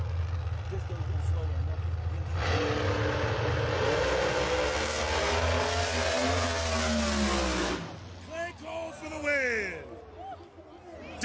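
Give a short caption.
No-prep drag cars' engines rumbling low and steady.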